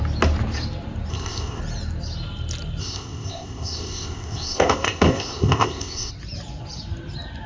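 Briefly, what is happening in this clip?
Metal spoon clinking against a ceramic bowl while tossing shredded green mango salad.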